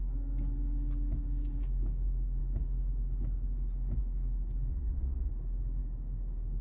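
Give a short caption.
Manual-shift car's engine heard from inside the cabin.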